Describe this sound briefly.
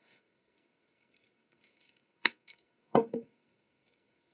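Diagonal wire cutters snipping thin brass jewelry wire: a few sharp metallic clicks, with the rustle of the wire and spool being handled before them.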